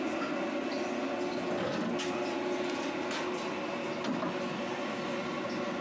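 Steady hum of shop room tone, with a few light clicks and knocks about one and a half seconds in and again near the middle.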